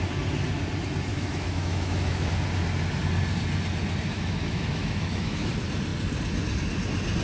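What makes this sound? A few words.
freight train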